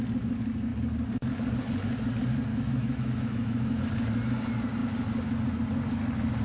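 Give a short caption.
Off-road 4x4 engine running at a steady drone as the vehicle wades through deep water.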